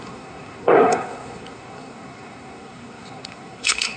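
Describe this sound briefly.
Needle-nose pliers working a small plastic keeper out of a Stanley ratchet head, metal on metal.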